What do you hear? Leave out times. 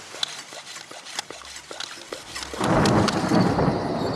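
Scattered raindrop ticks.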